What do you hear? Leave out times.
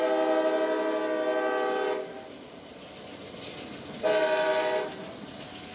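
A diesel locomotive's multi-chime air horn.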